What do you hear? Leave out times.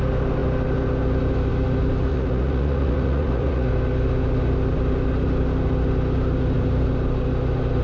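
Motorcycle engine running steadily under way.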